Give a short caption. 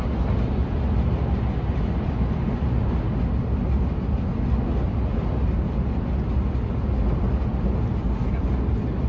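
Tohoku Shinkansen train running at about 300 km/h, heard from inside the cabin: a loud, steady low rumble and rush of wheels and air.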